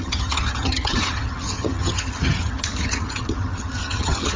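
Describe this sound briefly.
Folded paper of an origami lotus rustling and crinkling faintly as fingers press and shape its petals, in small irregular crackles.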